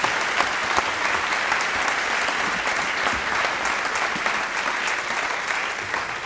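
Audience applauding, a steady patter of many hands clapping that dies away near the end.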